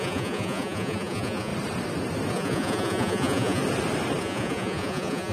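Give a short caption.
Swollen, muddy floodwater rushing and churning through a river floodgate: a steady, loud rush of turbulent water that swells and eases slightly in level. The river is in flood, its current too swift for fishing.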